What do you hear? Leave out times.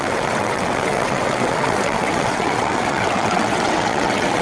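River water rushing steadily over a rocky riffle and around boulders.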